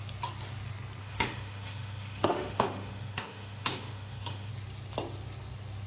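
A slotted metal spatula knocking and scraping against a metal wok as a thick pork, banana flower and potato curry is stirred, with a sharp clack every half second to a second. Underneath, the curry sizzles gently over a steady low hum.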